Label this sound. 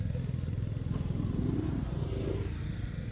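engine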